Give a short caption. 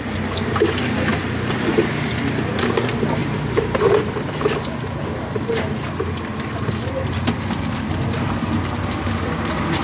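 Street-food stall background.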